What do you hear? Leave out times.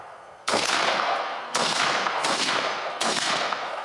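Four gunshots from an AR-15 rifle and a handgun.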